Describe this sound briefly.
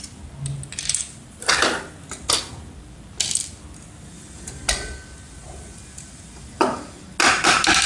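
Hard plastic parts of an Infinuvo CleanMate robot vacuum's dustbin clicking, knocking and clattering as it is taken apart by hand. Scattered sharp clicks.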